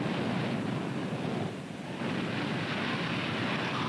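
Wind and heavy seas crashing over a surfaced submarine's bow, a loud steady rush that eases briefly about two seconds in.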